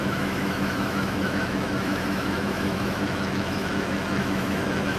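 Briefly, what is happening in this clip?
A steady low engine hum, like a vehicle idling.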